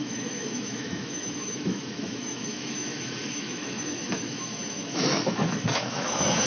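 Vacuum cleaner running steadily with a thin high motor whine, growing louder near the end, with a few soft knocks.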